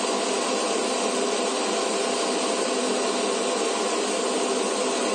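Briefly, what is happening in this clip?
Viomi Alpha S9 self-emptying dock's suction motor, an old-style vacuum-cleaner motor, running loud and steady as it sucks the dust out of the docked robot vacuum's bin into the station's bag.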